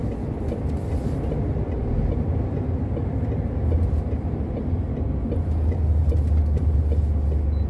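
Heavy truck's engine running with road noise: a steady low drone that grows heavier from about halfway through as the truck pulls out of a U-turn.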